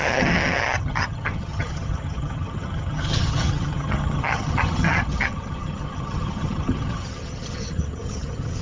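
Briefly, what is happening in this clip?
A low, steady rumble of an idling off-road 4x4 engine.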